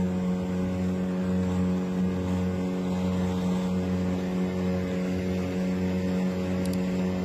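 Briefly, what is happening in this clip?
Boat engine running steadily at cruising speed.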